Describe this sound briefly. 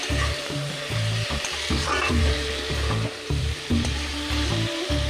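Ridge gourd and potato masala sizzling in a hot metal kadai while a metal spatula stirs and scrapes it.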